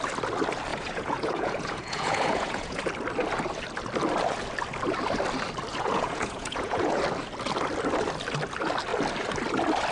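Kayak paddling: a double-bladed paddle dipping and splashing on alternate sides, roughly one stroke a second, with a single sharp knock about one and a half seconds in.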